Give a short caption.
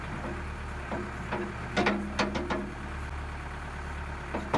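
Diesel engine of a New Holland LB75B backhoe loader running steadily while the hydraulics work the dipper arm, with repeated sharp metal clanks as the arm and buckets knock together.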